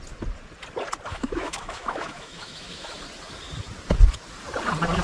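Canoe being paddled: paddle strokes in the water with scattered knocks and splashes, and one louder low thump shortly before the end.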